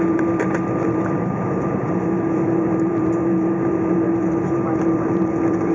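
Airbus A320 cabin noise on the ground just after landing: the jet engines and airflow make a steady rush, with a constant low hum and a fainter high whine running through it.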